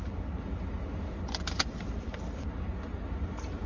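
Steady low rumble inside a car cabin, with a few faint clicks about one to one and a half seconds in.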